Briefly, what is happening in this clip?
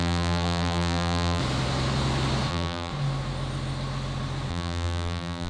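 1950 Pontiac Chieftain's flathead engine running just after starting from long storage. It idles steadily.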